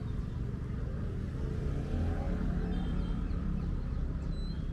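A motor vehicle engine passing close by, swelling to its loudest around the middle, over a steady hiss of rain.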